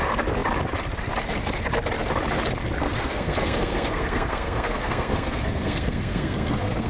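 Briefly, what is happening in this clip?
Heavy, steady wind noise buffeting the microphone, a rough low rush with no clear engine tone.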